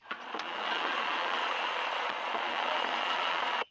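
Steady rushing ambient noise from the opening seconds of a news video's soundtrack, captured directly from the phone's playback. It swells in within the first half second, holds level, and cuts off suddenly just before the end.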